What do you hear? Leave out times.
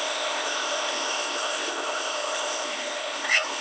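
Heavy tailor's steam iron sliding and rubbing over wool coat fabric, over a steady hiss and low hum.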